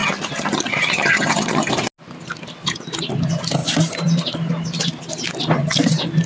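Pot of sinigang soup simmering with a soft hiss. About one and a half seconds in, a ladle scoops broth and vegetables into a bowl, with scattered splashes and clinks against the pot and bowl over a low steady hum.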